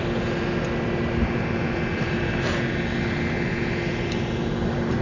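A steady mechanical drone: a low hum holding two constant tones over a rushing noise, unchanging throughout.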